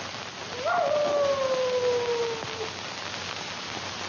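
A canine howl: one long call that rises briefly about a second in, then falls slowly in pitch for nearly two seconds and fades, over a steady soundtrack hiss.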